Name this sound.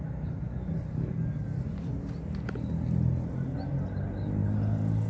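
vehicle engine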